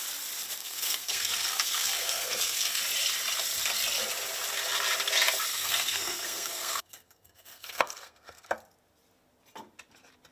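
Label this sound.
plastic bag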